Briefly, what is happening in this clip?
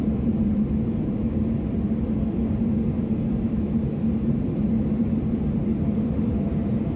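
Steady cabin drone of a jet airliner on the ground after deicing, heard from inside the passenger cabin.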